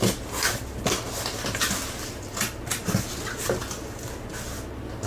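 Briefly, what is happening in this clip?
Sealed cardboard shipping case being opened: a box cutter slitting the packing tape.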